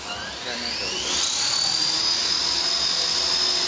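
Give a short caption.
Small electric RC helicopter spooling up.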